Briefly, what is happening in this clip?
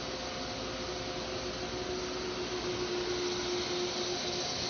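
Atlas Copco GA15 20 hp rotary screw air compressor running, a steady hum under a hiss.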